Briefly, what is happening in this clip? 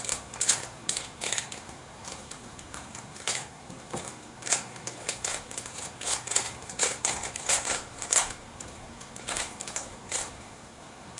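A Square-1 puzzle being speedsolved: rapid clicking and clacking of its plastic layers as they are twisted and sliced.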